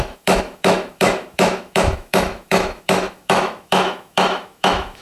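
A mallet striking a chisel in steady blows, about two and a half a second, chopping down into a dovetail in wood. The pitch of the blows changes as the chisel reaches the bottom of the cut and meets more solid material, the sign to stop chopping.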